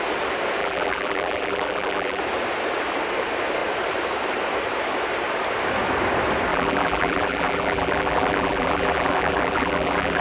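River water flowing, a steady rushing, with a low rumble joining about halfway through.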